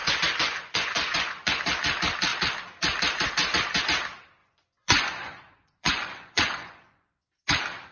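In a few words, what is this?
rifle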